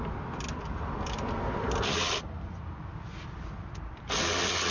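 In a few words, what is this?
power tool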